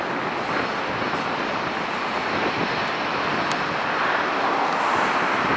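Airbus A321neo's Pratt & Whitney geared turbofan engines running, a steady jet roar as the airliner rolls away down the runway.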